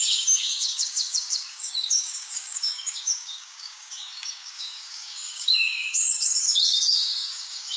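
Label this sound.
birdsong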